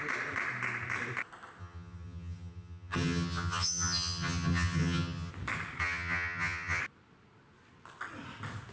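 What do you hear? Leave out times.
Table tennis ball clicking off rackets and the table in quick rallies, in spells of play broken by short quiet pauses.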